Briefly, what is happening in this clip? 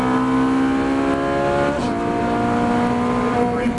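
Ferrari 458 Italia's 4.5-litre V8 accelerating hard, heard from inside the cabin.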